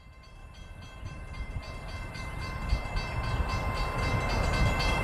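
Approaching train: low rumble and rhythmic clicking of wheels over the rails, growing steadily louder from near silence, the run-up to a Doppler horn pass.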